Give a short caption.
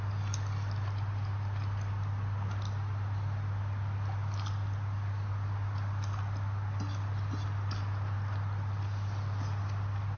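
Close-up eating sounds: scattered soft clicks of chewing and of fingers mixing rice and curry on a plate, over a loud steady low hum.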